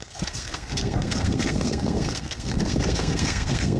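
Feet scuffing and running on a dirt football pitch, with sharp clicks and taps of shoes and ball. From about a second in, a low rumble of wind on the microphone runs underneath.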